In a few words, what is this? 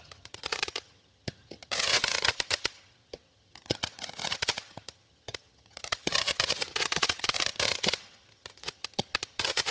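Roman candle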